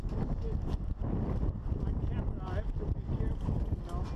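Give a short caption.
Strong wind buffeting the camera's microphone: a loud, rough low rumble that gusts throughout, with faint muffled voices underneath.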